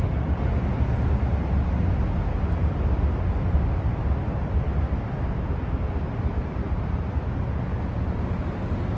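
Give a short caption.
Wind buffeting the camera microphone outdoors: a steady, rumbling noise, heaviest in the low end.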